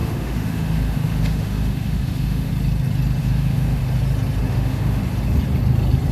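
Small boat's outboard motor running steadily, a low hum.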